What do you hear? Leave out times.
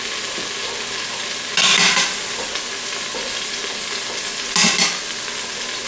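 Beef cubes sizzling in hot oil in an Instant Pot's stainless steel inner pot on sauté, a steady hiss.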